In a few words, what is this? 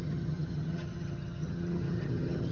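car engine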